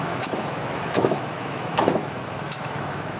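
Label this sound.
street traffic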